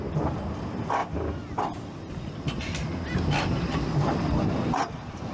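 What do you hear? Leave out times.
Pöstlingbergbahn narrow-gauge tram running past close by: a low rumble with a run of sharp, ringing clacks from the wheels on the track.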